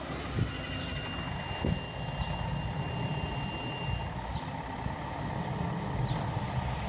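Low, steady rumble of fire apparatus diesel engines idling in the firehouse bays, growing slightly louder near the end. About half a second in, a steady high tone sounds for about three seconds.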